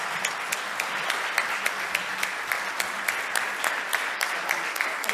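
Audience applauding, with one close pair of hands clapping steadily about three to four times a second.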